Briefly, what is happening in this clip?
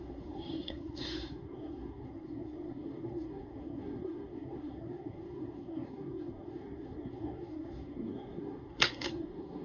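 Colored pencil shading on paper in a few brief scratchy strokes, over a steady low hum.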